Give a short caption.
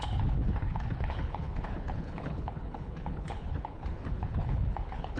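Horse's hooves clip-clopping on cobblestones, pulling a carriage.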